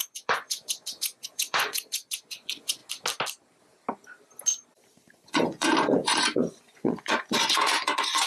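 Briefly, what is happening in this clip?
Tiny wooden fork whisking a beaten egg in a small ceramic bowl: a fast run of light clicks against the bowl.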